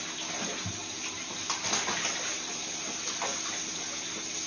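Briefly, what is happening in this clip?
Water running steadily into a bathtub, with occasional small splashes from a puppy moving about in the water.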